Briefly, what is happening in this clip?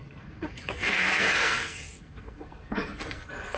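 Gravel crunching and scraping underfoot.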